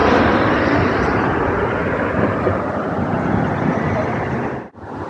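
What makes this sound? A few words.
traffic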